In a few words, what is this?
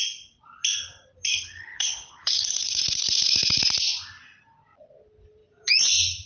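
lovebird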